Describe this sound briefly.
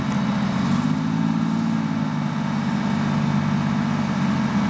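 Armored military vehicle diesel engines running close by, the sound of an eight-wheeled light armored vehicle (LAV) with its engine near idle.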